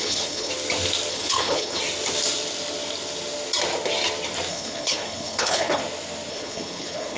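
Chopped spinach sizzling in hot oil in a metal pot as it cooks down and gives up its water. It is stirred with a slotted metal spoon that clinks sharply against the pot about four times.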